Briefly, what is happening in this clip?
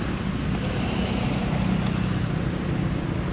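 Steady outdoor background noise.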